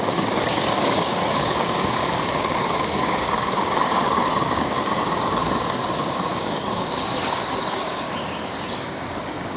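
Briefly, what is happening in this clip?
Gauge 1 live-steam model locomotive running with a train of coaches: a steady rapid chuffing and hiss of steam.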